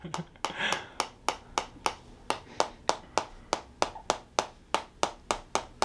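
Tok sen massage hammer tapping a stake held against a person's shoulder: sharp clicks in a steady rhythm, about three strikes a second.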